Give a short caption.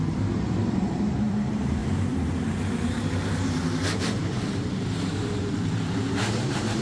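Monster truck engine running hard, revving up and down repeatedly as the truck makes a trick run.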